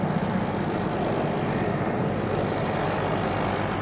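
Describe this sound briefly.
Low-flying military helicopters overhead: loud, continuous rotor chop and engine noise, with a rapid pulsing beat.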